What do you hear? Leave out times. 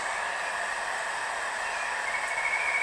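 Handheld hair dryer blowing steadily on a wet kitten's fur.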